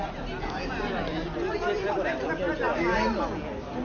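People chatting nearby amid a crowd of passing pedestrians, with continuous talk that is not intelligible as a single speaker.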